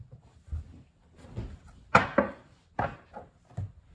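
Handling noise of tarot cards being picked up and set down on a table: a handful of short knocks and rustles, the loudest about two seconds in.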